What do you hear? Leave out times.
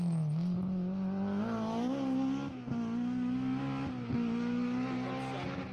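Two rally cars race past one after the other. Each accelerates hard, its engine pitch climbing through the gears and dropping at each shift.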